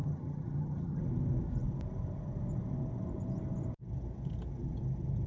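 Car driving along a road: steady rumble of tyres and engine. The sound drops out for an instant about two-thirds of the way through.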